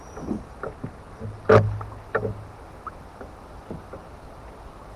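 Water splashing and sloshing at the side of a small boat as a pike is held in the water and released by hand. A few short splashes, with one sharp, louder splash or knock a little under two seconds in.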